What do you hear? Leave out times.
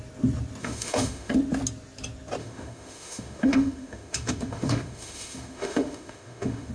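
Cobbler's pincers gripping and levering the old red Dainite rubber top lift off a shoe heel: irregular clicks, knocks and creaks as the lift and its nails are worked loose.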